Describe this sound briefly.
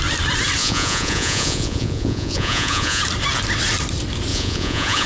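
Conventional fishing reel being cranked in spells during a fight with a sturgeon, a scratchy zipper-like ratcheting that starts and stops several times, over a steady low rumble of wind on the microphone.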